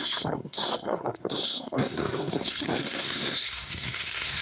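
Hot oil in an iron wok crackling unevenly, then raw potato chunks tipped in about two seconds in, setting off a steady sizzle of frying.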